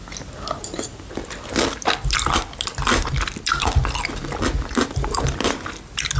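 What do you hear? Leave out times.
Close-miked eating: crunchy bites and wet chewing of food, with many small clicks and crackles throughout.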